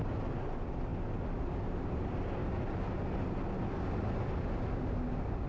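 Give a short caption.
Mazda MX-5's four-cylinder engine heard from inside the cabin at speed on track.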